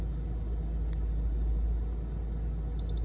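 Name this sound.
code reader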